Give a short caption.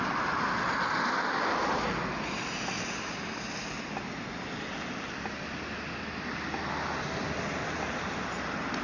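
City traffic: cars passing one after another over a steady traffic hum, each swelling and fading.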